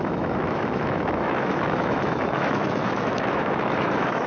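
Bamboo train running along the rails: a loud, steady rushing noise of the moving ride, with wind buffeting the microphone.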